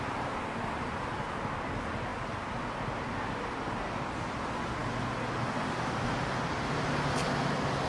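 Street traffic on a shopping street: cars passing, with one vehicle's engine hum growing louder over the last few seconds as it goes by. A single sharp click about seven seconds in.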